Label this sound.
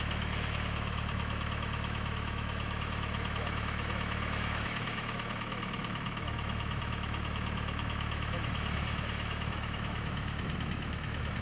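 engine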